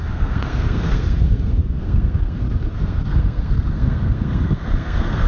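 Heavy wind buffeting on the microphone of a camera moving at downhill speed, over the rough rumble of longboard wheels rolling on asphalt.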